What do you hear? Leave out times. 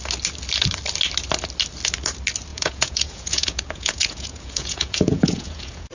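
Wet, water-soaked soap bars being squeezed and crumbled in the hands.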